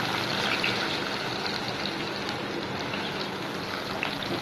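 Sliced onions sizzling in hot oil in a kadai, just added to a cumin and asafoetida tadka: a steady hiss that eases slightly as the oil settles.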